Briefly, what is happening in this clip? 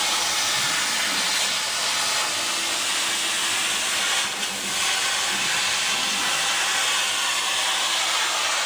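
CO2 laser cutter cutting fabric: a steady hiss of blowing air, with a faint motor whine that shifts in pitch as the cutting head moves.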